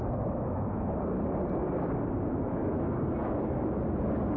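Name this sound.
jet airliner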